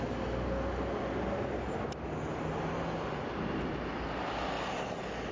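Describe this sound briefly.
Cummins ISM diesel engine of a New Flyer D40LFR transit bus pulling away through its Voith automatic transmission and receding down the street, with surrounding traffic noise.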